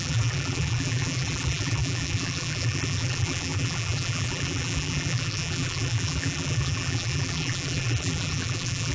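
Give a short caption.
Water running steadily in a bathtub and into its drain, over a steady low hum.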